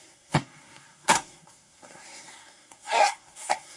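The clear stamp plate of a stamping tool knocks twice against the base, then a damp chamois rubs and wipes ink off the plastic plate in a few short strokes near the end.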